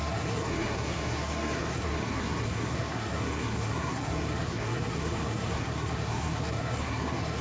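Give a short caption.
A mobile car baler's power unit and hydraulics run steadily while its grab arm swings a scrap car into the press box.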